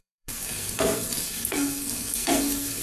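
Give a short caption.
Ginger paste and tomato masala sizzling in hot oil in a kadai while a wooden spatula stirs and scrapes through it, with scattered knocks of the spatula against the pan.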